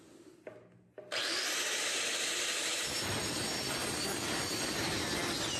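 A few light knocks as the slat is set in place, then a handheld Makita marble cutter (serra mármore) starts abruptly about a second in and runs at full speed. About two seconds later its blade bites into a wooden slat and saws across it.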